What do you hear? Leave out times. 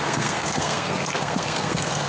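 A horse trotting on soft dirt: a faint, steady rhythm of muffled hoofbeats.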